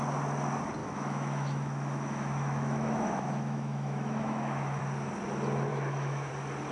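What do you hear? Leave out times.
Boeing B-29 Superfortress's four Wright R-3350 radial engines and propellers droning in a low flypast.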